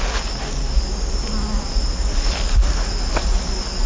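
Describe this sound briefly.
Insects droning steadily in two high, even tones.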